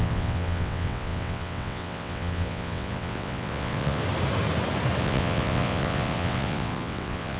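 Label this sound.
waterfall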